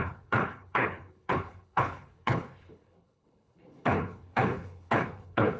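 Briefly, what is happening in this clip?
Claw hammer driving nails through a wooden batten into a timber shoring post. A run of about nine blows, a short pause.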